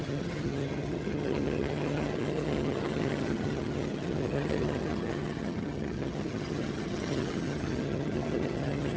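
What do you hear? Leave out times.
Freight train cars rolling steadily past close by: a continuous rumble of steel wheels on rail with clickety-clack over the rail joints.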